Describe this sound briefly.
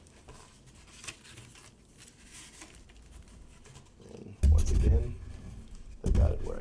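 Cardboard poster tubes and their cardboard box being handled: faint scattered scrapes and taps.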